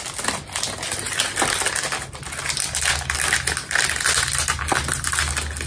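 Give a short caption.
Plastic ration food packet crinkling and crackling in the hands as it is worked and torn open, in quick irregular crackles.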